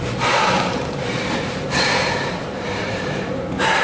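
A man breathing hard while exercising: three forceful exhalations about a second and a half apart, over a faint steady hum.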